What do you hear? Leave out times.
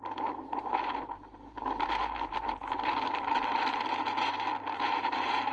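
A steady rushing noise with no speech.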